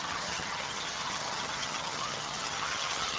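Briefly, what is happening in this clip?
HO scale model train running past close by, its wheels and motor making a steady rolling hiss on the track.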